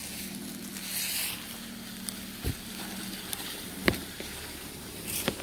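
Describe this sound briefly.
A snow brush sweeping deep, loose snow off a roof in hissing swishes, with a few sharp knocks of the brush against the surface.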